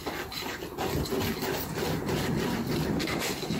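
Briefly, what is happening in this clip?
Wire whisk beating thick cake batter in a bowl: a run of quick, irregular soft scraping strokes against the bowl.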